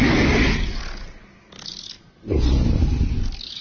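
Film monster roaring twice: a loud, deep roar lasting about a second, then a second one about two and a half seconds in.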